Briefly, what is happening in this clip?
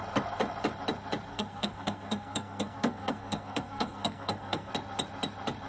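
Lathe-mounted milling cutter cutting a groove into a metal block held in a milling vise.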